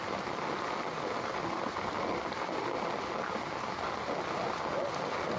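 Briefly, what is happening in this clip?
Heavy rain falling steadily on wet paving stones and trees, drops splashing into puddles.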